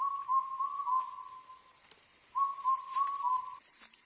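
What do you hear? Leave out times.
A bird calling.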